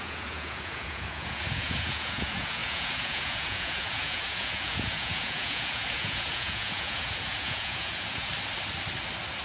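Outdoor ambience: a steady hiss with wind buffeting the microphone in low gusts. It turns slightly louder and brighter about one and a half seconds in. A couple of faint knocks.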